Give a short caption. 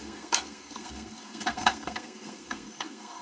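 Hands rubbing oil around the inside of an aluminium baking tin, with a few sharp clicks and knocks as the tin is handled and tilted, over a steady low hiss.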